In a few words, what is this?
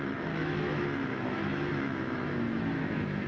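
motorcycle engine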